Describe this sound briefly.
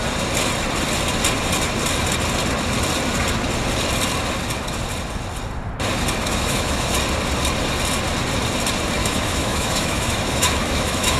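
Steady running noise of a food-packaging production line and its conveyor, a continuous mechanical hum and hiss with a few faint clicks.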